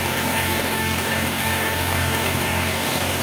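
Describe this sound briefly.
New Holland 3600-2 tractor's diesel engine running steadily while driving a rotavator through the soil.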